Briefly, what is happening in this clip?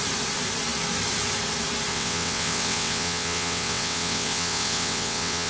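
Bosch low-pressure paint spray system running, its spray gun giving a steady hiss of air and paint spray. The gun blows air all the time, fed by the turbine base unit, with a faint steady whine under the hiss.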